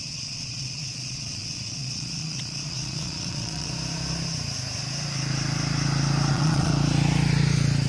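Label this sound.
insects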